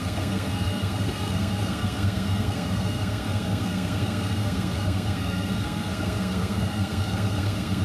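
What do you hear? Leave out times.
Chopped long beans, chillies and garlic sizzling in oil in a nonstick frying pan, with a wooden spatula stirring now and then, over a loud steady low mechanical hum.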